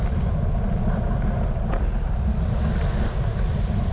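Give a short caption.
Wind buffeting the microphone of a bike-mounted GoPro while riding: a loud, steady, deep rumble. Road traffic passes alongside.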